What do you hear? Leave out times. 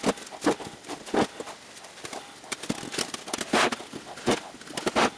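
A steel ammo can being handled while it is lined with ceramic fibre wool: irregular knocks and clunks of the metal can and its lid against the workbench, in clusters with quieter gaps between.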